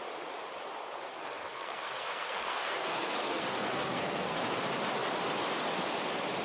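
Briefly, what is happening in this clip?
Sea waves washing onto a beach.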